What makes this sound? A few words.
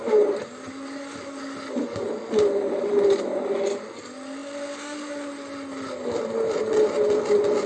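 immersion blender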